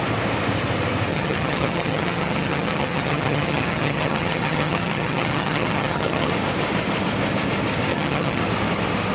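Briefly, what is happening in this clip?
Alco diesel-electric locomotives passing close with a freight train: a steady engine drone with rumble and clatter from the train.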